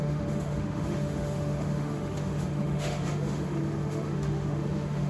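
An egg-and-chicken-filled Mughlai paratha sizzling as it deep-fries in a kadhai of hot oil, with a few faint crackles about two and a half seconds in. A steady low machine hum runs under it and is the loudest part.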